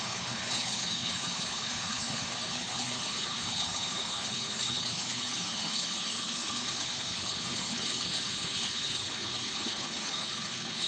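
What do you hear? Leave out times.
Loaded coal train passing close by: diesel locomotive engines running steadily.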